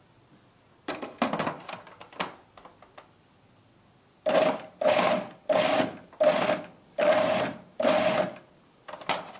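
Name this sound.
food processor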